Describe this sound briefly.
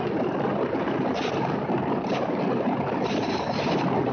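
Cessna 210's six-cylinder piston engine and propeller in steady flight, a constant low drone under a heavy rush of airflow over the wingtip microphone.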